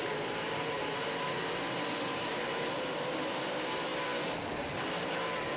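Dirt late model race car V8 engines running at racing speed: a loud, steady drone whose pitch wavers slightly as the throttle comes on and off.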